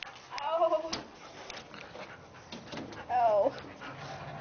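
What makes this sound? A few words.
dog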